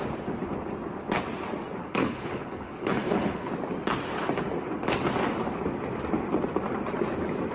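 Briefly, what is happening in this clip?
Fireworks going off all over a city.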